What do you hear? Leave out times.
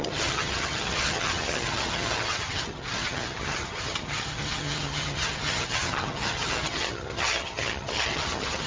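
A cloth rubbed by hand back and forth over a wooden parquet floor, scrubbing it clean in a steady run of short, quick rubbing strokes.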